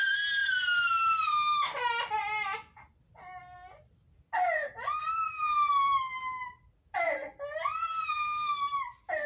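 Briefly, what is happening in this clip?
A young child crying at being left by its mother: a string of long, high wails that fall in pitch, with short hiccupping sobs in between.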